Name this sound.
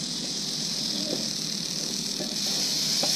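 servo motor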